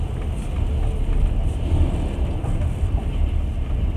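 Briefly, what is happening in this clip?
Steady rumble of a moving passenger train heard from inside the carriage: wheels running on the rails.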